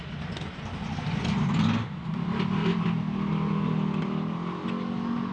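A motor running with a steady low hum and a faint higher whine; it grows louder about a second in and shifts pitch slightly soon after.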